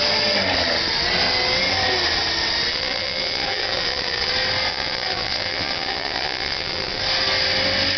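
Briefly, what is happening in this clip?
Align T-Rex 450 SE electric RC helicopter in flight: a whine from its motor and rotors whose pitch wavers as it manoeuvres.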